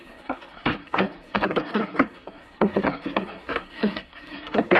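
A wooden crate being pried open: a string of irregular sharp knocks and cracks of wood.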